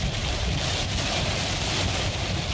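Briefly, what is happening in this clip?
Heavy hurricane rain and wind beating on a moving car, a steady dense rush of rain noise.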